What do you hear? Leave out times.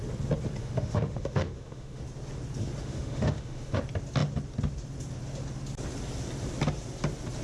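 Scattered knocks and clicks from hands handling wiring and mounting hardware, about seven short strokes over a steady low hum.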